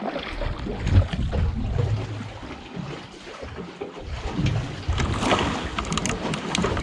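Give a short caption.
Wind buffeting the microphone and sea water slapping against a small boat's hull as a longline is hauled in over a gunwale roller.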